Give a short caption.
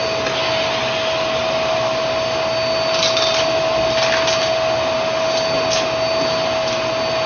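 HART upright vacuum cleaner running over carpet with a steady motor whine.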